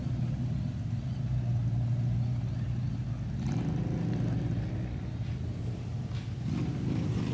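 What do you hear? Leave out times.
Car engine running steadily at low revs as it rolls slowly past.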